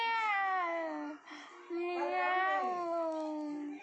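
A baby's voice in two long drawn-out wailing calls, the first about a second long and the second nearly two seconds, each sliding in pitch.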